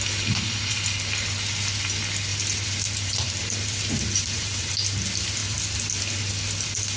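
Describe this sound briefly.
Marinated trevally steak sizzling in oil on a hot iron dosa tawa: a steady hiss with scattered crackles and pops.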